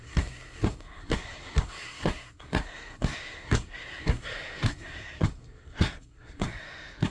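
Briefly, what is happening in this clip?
White plush toy dog beaten repeatedly against a quilted bed comforter.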